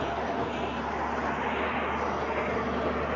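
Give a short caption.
Steady engine-like drone with a low hum from a toy excavator as it drives along.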